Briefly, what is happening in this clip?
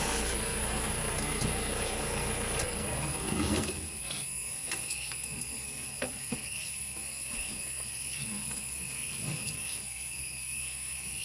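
Safari vehicle's engine idling.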